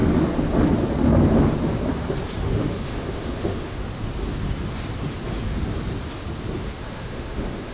基隆火車站, Keelung City - Thunderstorms
Thunderstorms
Binaural recordings
Sony PCM D100+ Soundman OKM II
Keelung City, Taiwan, 18 July